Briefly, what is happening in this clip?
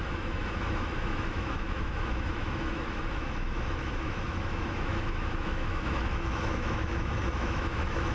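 BMW R1200R's boxer flat-twin engine running steadily at cruising speed, mixed with wind and road noise, with no change in pace.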